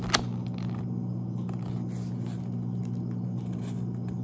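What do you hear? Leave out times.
Plastic packaging crinkling and rustling as a mini tripod is unwrapped by hand, with a few sharp clicks and knocks of the box and tripod on the table, over a steady low hum.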